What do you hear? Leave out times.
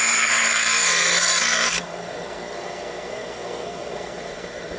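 A 6-inch bench grinder's wheel grinding the cutting edge of a steel lawn mower blade, a loud steady rasp over the hum of the grinder's motor, as the blade is sharpened at an angle.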